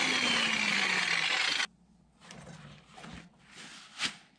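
Angle grinder with a flap disc grinding an antique steel adjustable wrench, its pitch slowly falling, then stopping abruptly a little under two seconds in. After that come faint rustles and a soft tap of leather work gloves being handled on a wooden workbench.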